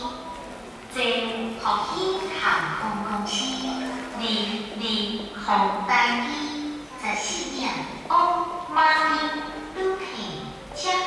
Siaogang, Kaohsiung - Kaohsiung International Airport
1 February 2012, 13:48